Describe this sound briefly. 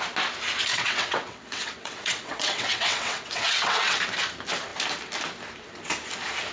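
Hands handling a light tent's backdrop sheet and frame: rustling with scattered clicks and knocks.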